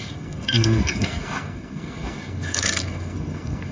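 Steel pliers clinking and scraping against the valve springs and retainers of a Continental flathead four-cylinder engine, with a louder clatter about a second in and a sharp clink near three seconds.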